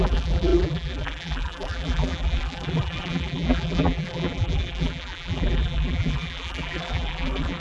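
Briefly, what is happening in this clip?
Wind buffeting the microphone in gusts, over the bumping and rattling of an e-mountain bike riding across rough, wet moorland grass.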